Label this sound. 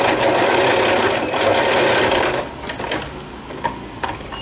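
sewing machine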